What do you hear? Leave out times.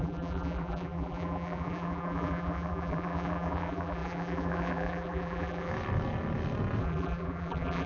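Four Zenoah 22cc two-stroke petrol engines of a 1/8-scale Handley Page HP42 model airliner droning in flight, their several slightly different pitches gliding slowly up and down together.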